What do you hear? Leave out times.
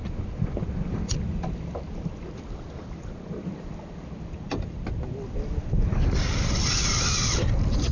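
Wind buffeting the microphone on a small fishing boat at sea, with a steady low rumble and a few light clicks.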